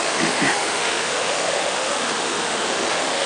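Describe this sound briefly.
Mountain stream rushing over rocky cascades and a small waterfall: a steady, even rush of water.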